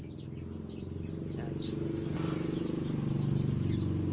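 A motor vehicle engine running steadily, growing louder from about a second in, with birds chirping over it.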